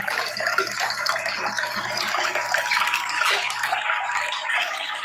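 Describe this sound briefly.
Water rushing steadily down a plastic rain-gutter sluice over ribbed matting and splashing into a tub, with a faint steady hum beneath.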